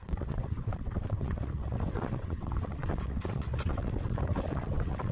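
Wood lathe running: a steady low rumble with irregular crackling ticks, and a few sharper clicks about three seconds in.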